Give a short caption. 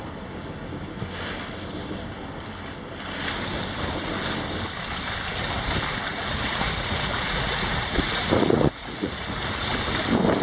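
Water rushing and splashing past the hull and outrigger of a small sailing proa under way, with wind buffeting the microphone.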